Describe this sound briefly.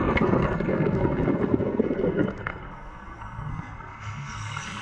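Scuba breathing on a regulator, heard underwater.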